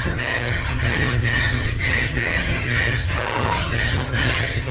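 A man panting heavily as he exerts himself lifting a dumbbell, in quick, regular breaths about two a second.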